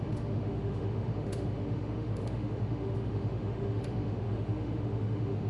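A steady low mechanical hum, with five faint small clicks spread through it.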